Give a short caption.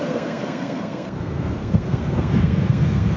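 Heavy shorebreak waves breaking and washing up the sand.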